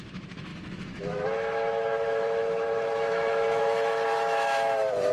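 Victorian Railways R class 4-6-4 steam locomotive R761 passing at speed with its exhaust beating rapidly. About a second in, its whistle sounds one long chord of several tones at once, dipping slightly in pitch near the end.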